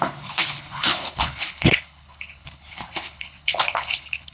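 Cat chewing and biting on a silver vine (matatabi) fruit: a quiet, irregular run of small wet clicks and crunches, the sharpest about a second in.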